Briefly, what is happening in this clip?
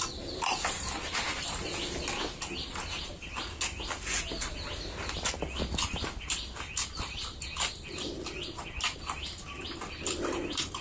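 Small, scattered clicks and scrapes of a fork against a plate while someone eats, with birds chirping in the background.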